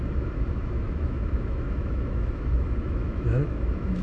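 Road and engine noise of a moving car heard from inside the cabin: a steady low rumble.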